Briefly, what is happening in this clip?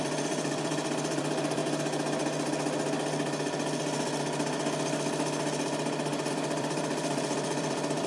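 Super 8 film projector running, its mechanism clattering steadily without change, picked up by a camcorder's microphone.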